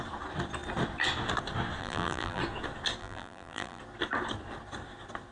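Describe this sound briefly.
Close-up eating sounds: a steady stream of small wet clicks, crunches and lip smacks as boiled vegetable stems and leaves are chewed and handled.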